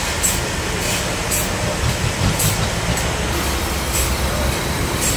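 Forklift engine running steadily under load, a low rumble, with a short high hiss repeating about once a second.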